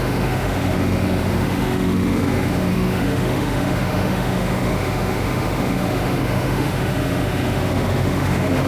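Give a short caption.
Steady low mechanical hum, several even tones held without change.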